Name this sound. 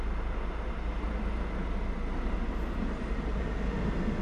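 train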